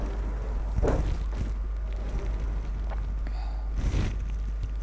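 Handling noise from objects being picked up and moved: two dull knocks, about a second in and about four seconds in, with faint rustles and ticks between, over a steady low hum.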